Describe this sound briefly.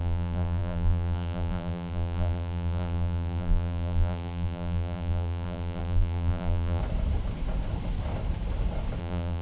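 Passenger train running along the line, heard from inside a carriage: a steady, low rumble of wheels and carriage.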